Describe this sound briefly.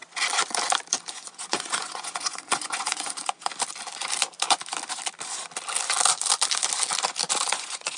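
Packaging being torn open by hand: scissors snipping and tearing through packing tape and a cardboard box.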